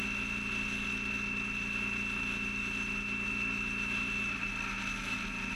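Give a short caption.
Vehicle engine running steadily at freeway cruising speed, its drone holding one pitch, with a constant high whine above it and a rush of road and wind noise.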